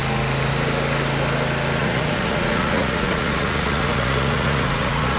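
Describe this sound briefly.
Lawn mower engine running steadily.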